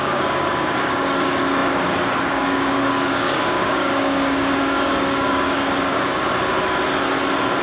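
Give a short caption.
Electro-hydraulic power unit of a scissor car lift, an electric motor driving a hydraulic pump, running steadily as it raises the loaded platform.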